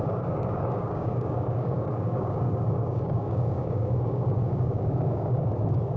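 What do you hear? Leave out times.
Polaris missile's solid-fuel rocket motor rumbling steadily as the missile climbs after launch, growing slightly louder.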